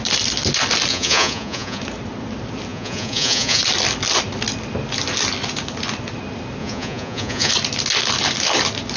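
Foil trading-card packs being torn open and their wrappers crinkled as the cards are handled. The rustling comes in several short spells with quieter gaps between.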